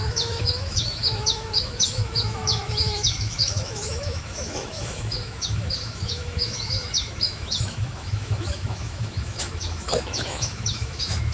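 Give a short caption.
Small birds chirping and twittering continuously in the background.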